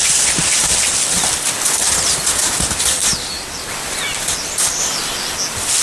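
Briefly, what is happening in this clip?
A colt's hooves, with a person's footsteps, crunching in snow as the horse moves around.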